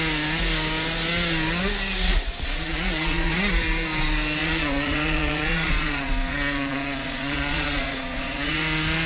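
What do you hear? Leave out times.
Dirt bike engine pulling hard through sand, its revs rising and dipping with the throttle.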